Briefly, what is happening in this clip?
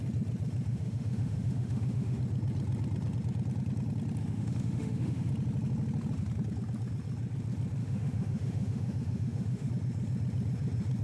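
Motorcycle engine running steadily at low speed, heard from the bike's own seat: a loud, even low rumble that holds level throughout.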